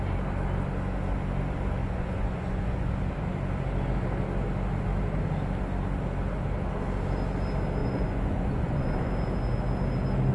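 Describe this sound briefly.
City traffic: a steady rumble of street noise with a low engine hum underneath.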